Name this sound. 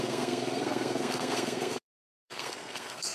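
engine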